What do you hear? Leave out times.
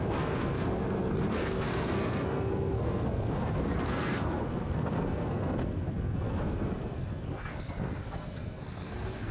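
Kymco Agility 50 scooter with a freshly fitted 72cc big-bore kit being run in, its engine holding a steady high-pitched drone while riding, under heavy wind noise on the microphone.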